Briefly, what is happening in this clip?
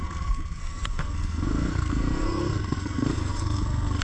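Dirt bike engine running under way, its revs rising and falling again and again with throttle and gear changes.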